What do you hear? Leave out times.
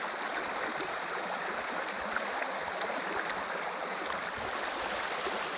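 Small spring-fed creek spilling over mossy rocks in little cascades: a steady rushing and splashing of water.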